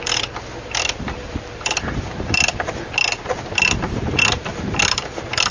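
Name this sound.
ratchet wrench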